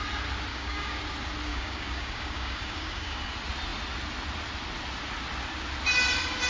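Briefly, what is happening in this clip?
A steady low rumble.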